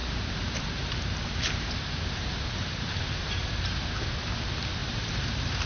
Soundscapes > Nature
Autumn woods soundscape Mix Two November 7 2025
While the sights of autumn here in Illinois are becoming very vivid, with the oranges, and yellows, golds and reds filling the woods, the sounds of autumn - on the other hand - are way more subtle. Delicate. This is a recording featuring the soft, steady sifting sound of wind blowing through the trees. A few notes: #1:18 the soft sound of a dry leaf falling to the forest floor #2:08---2:18 a collection of several colorful leaves gently falling to their final resting place on the soft forest floor #2:20---2:26 More leaves falling to the colorful forest floor #2:26 A very heavy twig falls to the forest floor.